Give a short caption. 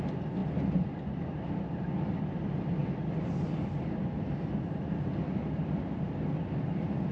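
Cab sound of a Volvo FH truck with its 13-litre six-cylinder diesel cruising on the motorway: a steady low engine drone mixed with road noise.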